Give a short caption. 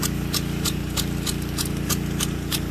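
Weathertec 10-67 brass impact sprinkler, with a 1/4-inch drive nozzle and a 7/32-inch spreader nozzle, running under pump pressure.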